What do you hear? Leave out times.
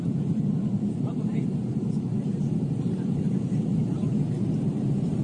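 Airliner engines and airflow heard from inside the passenger cabin.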